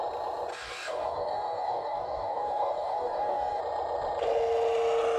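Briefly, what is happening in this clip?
Electric motor whine and rattling from a radio-controlled dump truck as its mud-laden tipper bed raises and dumps its load, with steady tones that stop and start several times.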